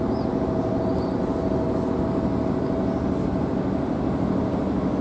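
Steady engine drone with a constant hum, unchanging in level throughout.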